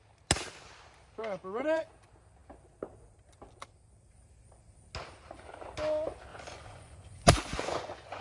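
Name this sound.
shotgun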